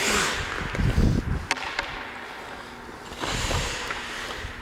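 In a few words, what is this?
ice skates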